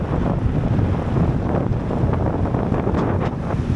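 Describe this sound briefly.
Wind rushing over the microphone of a camera riding on a racing bicycle at speed: a steady, low, buffeting noise.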